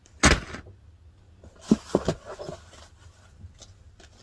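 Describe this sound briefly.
Product boxes and packaging being handled: a few knocks and short rustles.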